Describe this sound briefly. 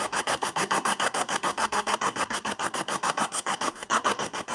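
Spirit box sweeping through radio stations.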